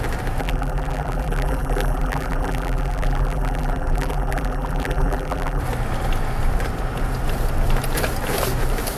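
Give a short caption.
Pickup truck driving slowly on a dirt and gravel road, heard from inside the cab.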